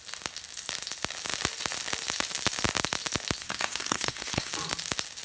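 Hot oil in a wok sizzling with a steady patter of quick pops around two garlic cloves and a sprig of fresh rosemary over medium-low heat. The garlic and rosemary are infusing the oil with their flavour.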